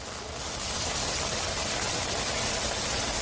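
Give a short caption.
Steady hiss of rain pattering, mixed with ramen broth simmering in a stainless pot on a portable gas stove.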